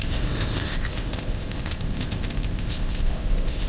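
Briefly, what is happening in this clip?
Origami paper being folded and creased by hand: irregular crinkling and rustling as the multi-layered, stiffening folds are pressed flat.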